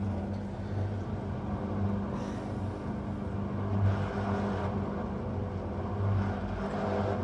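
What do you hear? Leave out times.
Asko 12605 front-loading washing machine running in its rinse cycle.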